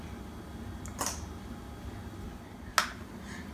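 Two short taps of kitchenware, a soft one about a second in and a sharper one near three seconds, as a small plastic bowl is emptied into a stainless steel mixing bowl and set down on the counter.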